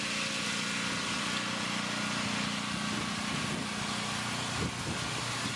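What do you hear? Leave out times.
A small engine running steadily at a constant speed, with an even, unchanging hum.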